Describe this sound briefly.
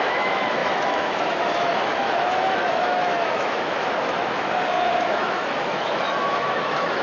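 Ballpark crowd between pitches: a steady murmur of many voices, with scattered distant calls and shouts rising briefly out of it.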